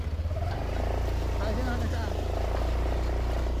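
Motorbike engine running at low speed during a ride, a low rumble that pulses evenly at first and then evens out, with faint voices in the background.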